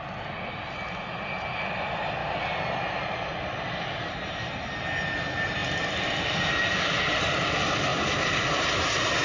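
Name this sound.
jet airliner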